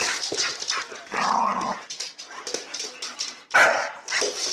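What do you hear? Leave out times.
Young Staffordshire Bull Terrier barking and yipping in excited play right at the microphone, amid rapid irregular scuffling and clicks.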